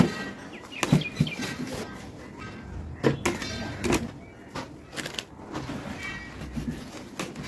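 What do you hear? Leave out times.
Scattered knocks and clicks of a spoon and hands working over a plate while raw chicken breasts are seasoned and rubbed with spice.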